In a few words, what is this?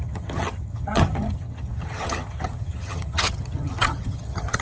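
wood veneer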